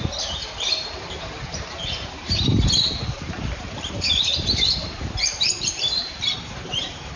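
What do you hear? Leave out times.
A flock of lovebirds in an aviary chirping and chattering in short high-pitched calls.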